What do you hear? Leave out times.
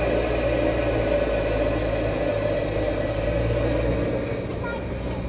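Steam venting from the narrowboat's steam boiler.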